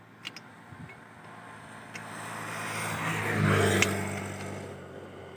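A vehicle driving past on the road, its engine hum and tyre noise swelling to a peak about three and a half seconds in and then fading away. A couple of light clicks sound during it.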